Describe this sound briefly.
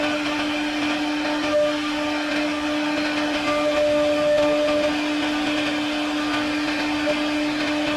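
CNC router spindle running at speed while its bit carves a relief pattern into a wooden door panel. A steady pitched whine over an even rushing noise, with no pauses or changes.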